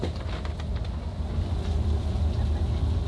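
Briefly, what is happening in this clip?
Commercial kitchen noise.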